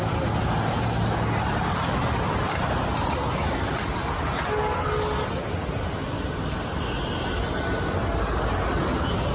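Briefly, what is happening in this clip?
Roadside street noise.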